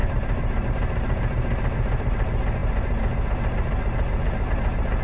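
Electric starter cranking a light aircraft's Lycoming IO-360 four-cylinder engine, heard from inside the cockpit: a steady churning as the propeller is turned over without the engine catching, a failed cold start.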